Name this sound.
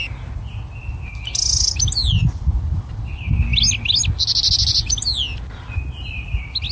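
goldfinch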